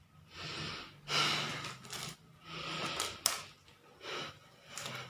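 A man breathing heavily in a series of sighs, about five faint breaths, with one short click a little past the middle.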